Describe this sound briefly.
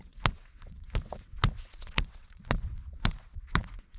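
Hultafors OK4 Scandi-grind bushcraft knife chopping into a hard, dry fallen log.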